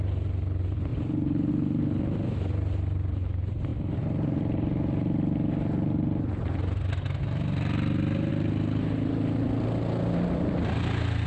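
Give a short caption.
Motorcycle engine running under way, its note rising and falling again and again as the throttle is opened and closed, with wind noise over the microphone.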